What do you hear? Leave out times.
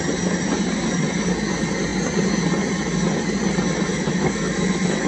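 KitchenAid 13-cup food processor running continuously to mix pie crust dough.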